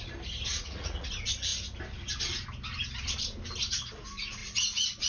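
A flock of budgerigars chattering, a dense run of short, rapid squawks and chirps, over a low steady hum.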